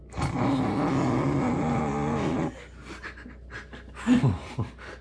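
A man laughing hard: a long wheezing laugh for about two seconds, then quieter, with a short laugh falling in pitch about four seconds in.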